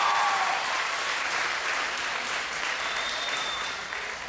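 Audience applauding, with a few voices shouting at the start. The clapping is loudest at first and gradually dies down near the end.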